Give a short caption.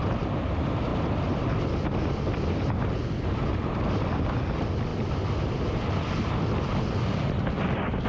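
Wind buffeting the microphone of a camera on a moving motorcycle, steady throughout, with the motorcycle's engine faintly audible underneath.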